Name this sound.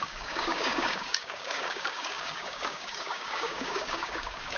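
waves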